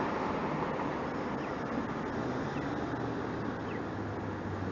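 Road traffic at an intersection: a car driving through with its engine and tyre noise over a steady hum of passing traffic.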